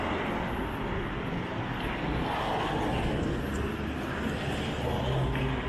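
City street traffic noise: a steady wash of passing vehicles, with a low engine hum growing stronger about four and a half seconds in.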